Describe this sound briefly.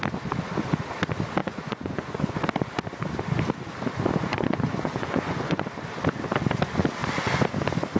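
Wind buffeting the microphone at the window of a moving train, over the train's running rumble. It is a continuous gusty rush with rapid crackle.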